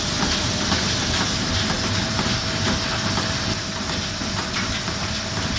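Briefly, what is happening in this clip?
Component tape-and-reel machine running: a steady high hiss with a faint steady tone under it and light, irregular mechanical clicking from the feed.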